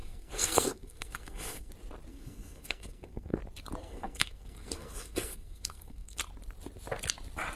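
Close-up eating sounds: bites and chewing into a large soft bread loaf coated in meat floss, with many small clicks and a few louder bites.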